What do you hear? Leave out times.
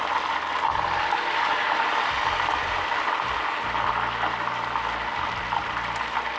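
Frozen, cornstarch-battered potato wedges deep-frying in hot oil in a small saucepan: a steady sizzle that starts abruptly as the first pieces go in.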